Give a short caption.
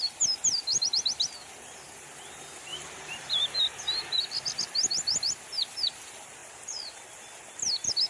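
White-eye (pleci) singing.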